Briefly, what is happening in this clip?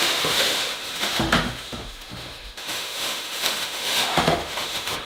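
Ice rattling and knocking in a bathtub of ice water: first a continuous rushing rattle.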